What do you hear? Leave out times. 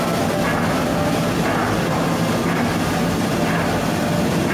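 Printing machinery in an offset pressroom running steadily.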